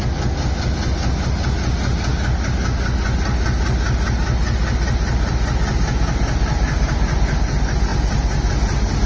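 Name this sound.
diesel locomotive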